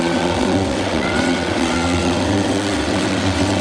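Banger-racing van's engine running steadily, a low even engine note.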